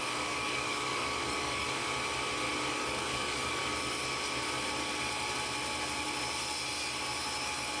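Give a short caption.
Table saw running with its blade cutting through an acrylic sheet: a loud, steady, high-pitched whine and hiss that holds throughout.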